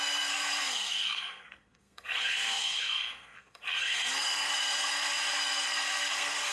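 Dongcheng DCMY185 7-inch cordless brushless circular saw running free with no load, a steady, smooth high whine. It winds down about a second in, gives a short spin-up and wind-down, then starts up again about three and a half seconds in and begins winding down near the end.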